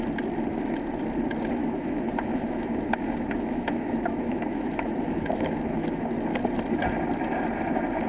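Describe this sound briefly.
Steady rolling noise of riding along a brick-paved path.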